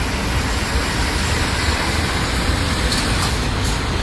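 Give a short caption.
Electric-hauled regional passenger train approaching on the tracks.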